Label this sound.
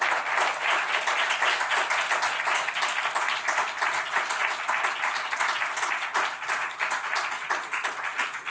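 applause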